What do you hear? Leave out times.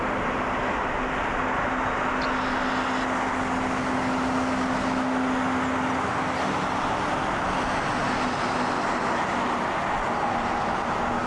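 Steady roar of a Lufthansa Airbus A350-900's Rolls-Royce Trent XWB jet engines as the airliner rolls along the runway after landing.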